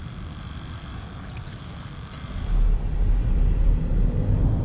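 Light outdoor hiss with a faint steady high tone, cut off about two and a half seconds in by the louder low rumble of road and tyre noise inside a Toyota's cabin driving on a highway.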